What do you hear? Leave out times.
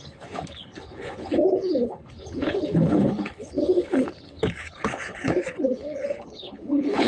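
Domestic pigeons cooing in a loft.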